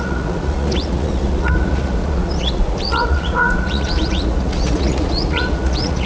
Suchy Las, road surrounding the landfill site - sparrow meeting
came across a bush with hundreds of sparrows seating and chirpping away on it. they moment they noticed me they went silent. only a few squeaks where to hear and gurgle of ravens reverberated in the forest.
3 February, ~15:00